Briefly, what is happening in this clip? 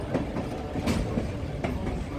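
Passenger train cars rolling along the track, heard from an open car: a steady rumble with wheels clicking and clacking over the rail joints.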